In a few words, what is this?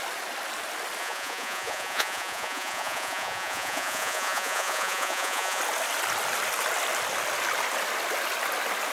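stream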